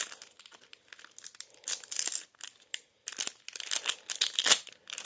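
Foil trading-card booster pack being torn open and crinkled in the hands: irregular bursts of sharp crackling.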